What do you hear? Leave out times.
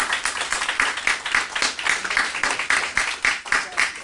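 Audience applauding.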